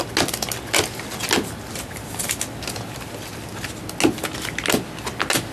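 Panini Optic basketball cards being flipped through by hand, each card slid off the stack with a short crisp snap of card against card. Three snaps come about half a second apart, then after a quieter pause three more near the end.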